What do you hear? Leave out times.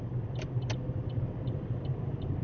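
Steady engine and road drone inside the cabin of a loud, 192,000-mile car under way.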